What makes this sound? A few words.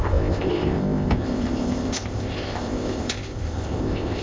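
boat engine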